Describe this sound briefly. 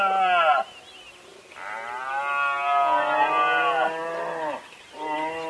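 Red deer stag roaring in the rut.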